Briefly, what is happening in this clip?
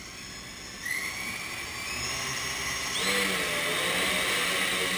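Quadcopter's electric motors and propellers spinning up for take-off.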